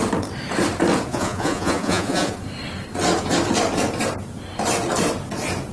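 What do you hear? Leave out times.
Paintbrush scrubbing oil paint onto a board painting at an easel.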